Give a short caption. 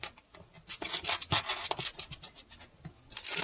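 Kittens' paws and claws scratching and scuffling over paper, cards and coin flips on the booth floor: a run of small scratches, rustles and clicks.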